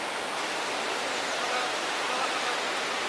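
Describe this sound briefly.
River water flowing steadily over rocks, an even hiss with no breaks.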